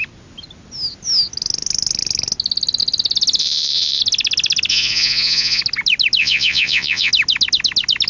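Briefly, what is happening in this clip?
Domestic canary singing a long run of fast trills and rolling phrases of rapidly repeated high notes.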